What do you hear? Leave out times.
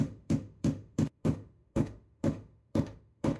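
Short-handled sledgehammer striking a steel bolt under a pickup's body, knocking an existing running-board mounting bolt back through its hole.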